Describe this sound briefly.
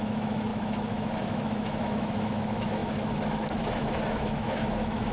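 Semi-truck diesel engine idling, a steady low hum heard from inside the cab.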